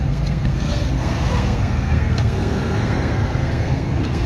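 A steady low rumble, with a few light clicks over it.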